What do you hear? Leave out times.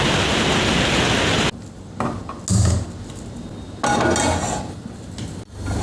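Steady rain falling on trees and surfaces, with a few faint drop ticks.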